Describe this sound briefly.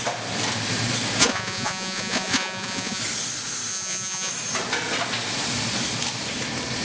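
Raw crab slaughtering machine running in a processing plant.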